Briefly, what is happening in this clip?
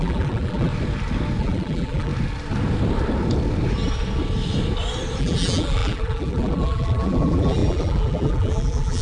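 Steady wind rush on the microphone with tyre rumble from a bicycle riding along a paved path.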